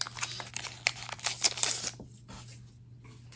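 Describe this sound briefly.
Foil booster-pack wrapper being pulled open and handled.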